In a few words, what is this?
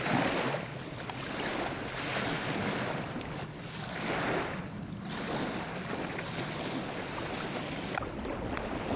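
lake waves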